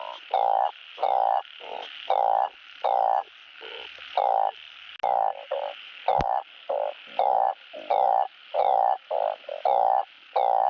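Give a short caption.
Truncate-snouted burrowing frog (Glyphoglossus molossus) giving its mating call.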